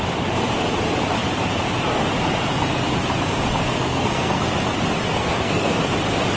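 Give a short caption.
Automatic bottling line running: plastic water bottles rattling along a conveyor through a shrink-sleeve labeling machine, a steady mechanical noise with a high hiss.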